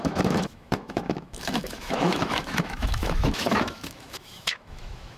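Cardboard box and foam packing being handled as a countertop oven is unboxed: rustling and scraping of cardboard with several sharp knocks and crackles.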